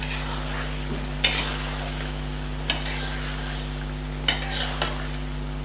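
A metal spatula stirring chicken and beaten yogurt in a steel karahi, with a few light scrapes and clinks against the pan, as the yogurt is worked in to be fried down.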